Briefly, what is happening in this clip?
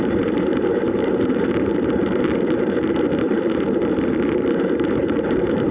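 Steady rush of wind and tyre noise on the microphone of a camera riding along on a moving road bike.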